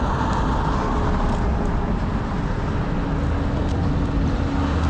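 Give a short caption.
Road traffic passing on a highway bridge.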